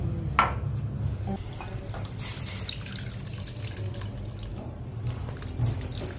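Water splashing and trickling in a kitchen, with a single sharp clink about half a second in.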